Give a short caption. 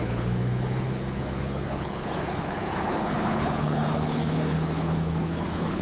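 Lifeboat's diesel engines running steadily at idle on the slipway before launch, a low hum.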